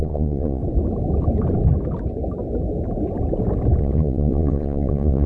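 Muffled underwater ambience: a steady low rumble of water with nothing bright or high in it.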